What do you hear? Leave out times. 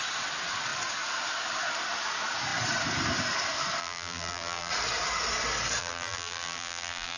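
Heavy rain hissing steadily as the downpour eases off, the hiss slowly growing quieter. Cars now and then swish past on the wet road below.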